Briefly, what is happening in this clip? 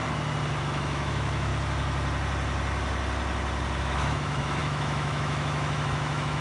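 Heavy diesel engine of a dump truck running steadily with its dump body raised, the engine note stepping down and up again a few times.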